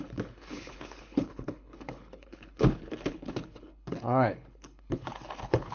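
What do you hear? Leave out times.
Cardboard hobby boxes of trading cards being lifted out of a cardboard case and set down one after another.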